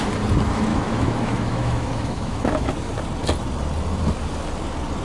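Subaru Impreza hatchback 2.0i-S Limited's 2.0-litre boxer four idling steadily, heard at the rear near the tailpipe. A few sharp clicks come between about two and a half and three and a half seconds in.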